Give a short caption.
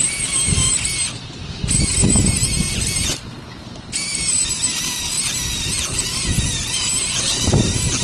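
Milwaukee M18 Fuel cordless chainsaw cutting cedar, a high whine that wavers in pitch under load. It runs in long bursts with abrupt stops and restarts as the trigger is released and pulled again, with a few low thumps in between.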